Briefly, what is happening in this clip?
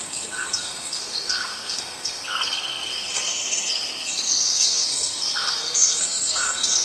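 Several wild birds calling together, with many quick, high, falling chirps.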